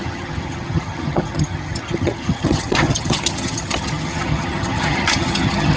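A dog's metal collar tag and leash clip jingling in a string of light, irregular clicks as the dog moves, with louder clinks about two and a half and four and a half seconds in.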